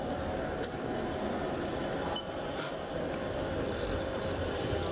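Haas CNC lathe running with its spindle turning, a steady whirring noise with a few faint steady tones, as the tool is jogged in by hand toward the part face to touch off the Z offset.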